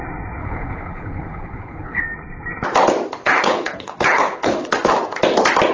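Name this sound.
clapping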